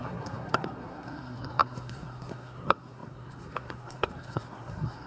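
Footsteps on a concrete sidewalk during a dog walk: a series of sharp taps about a second apart, a little quicker near the end, over a low steady hum that fades out about two and a half seconds in.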